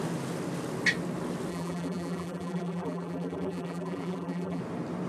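Sportfishing boat's engine running with a steady low drone, and one brief sharp squeak about a second in.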